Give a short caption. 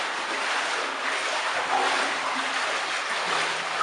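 Wastewater flowing and splashing steadily along an old collector sewer channel.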